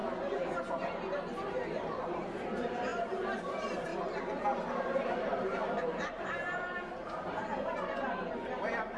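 Crowd chatter: many people talking at once in a large hall, their overlapping voices blending into a steady babble with no single voice standing out.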